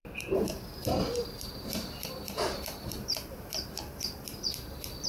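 A finger knocking repeatedly on the mineral glass screen of a genuine Casio G-Shock GA-400, giving light, glass-like ticks about three a second, starting about half a second in. The hard tick is the sign of a real mineral crystal rather than the plasticky sound of a fake's resin screen.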